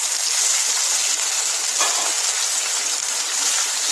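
Potato cubes in hot oil and freshly added water sizzling steadily in a nonstick pan. There is one light knock about two seconds in, and a wooden spatula starts stirring near the end.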